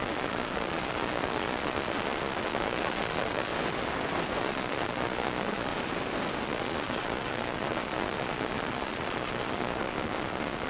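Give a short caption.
Steady wind rush over the microphone of a camera riding on a moving motorcycle at speed, an even hiss with no clear engine note standing out.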